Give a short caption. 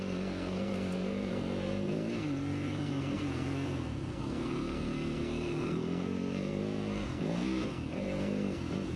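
Enduro dirt bike engine running under constantly changing throttle on a trail, its pitch rising and falling.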